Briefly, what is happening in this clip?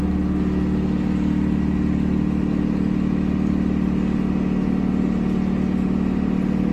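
Steady, loud hum of motor-driven sewage treatment plant machinery running.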